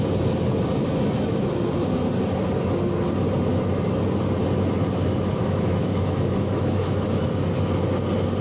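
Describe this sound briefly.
Light single-engine aircraft's engine and propeller droning steadily, heard from inside the cockpit, with a strong low hum. The aircraft is on approach to land.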